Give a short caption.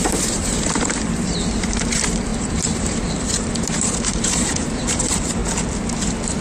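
Gloved hand pushing fruit and vegetable peels into a perforated plastic bottle buried in soil.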